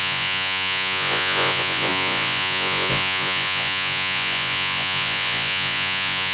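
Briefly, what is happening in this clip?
LEGO Power Functions motor running steadily through the Technic gearing, slowly lowering the outrigger feet of the 42009 Mobile Crane MK II: an even, hissing whir.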